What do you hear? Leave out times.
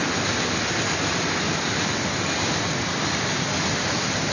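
Jute mill processing machines running: a loud, steady, unbroken mechanical noise.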